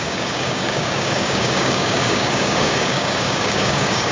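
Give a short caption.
A 2002 Ford Explorer Sport Trac's 4.0-litre V6 idling rough with a misfire in number 6 cylinder.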